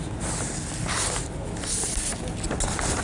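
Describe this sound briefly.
Live outdoor ambience of a crowd standing around a coffin: low shuffling and movement noise with scattered short clicks.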